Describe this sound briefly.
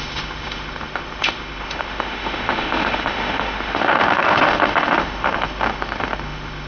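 Crackling clicks of locust DCMD nerve impulses played through an audio monitor. Scattered single clicks come first.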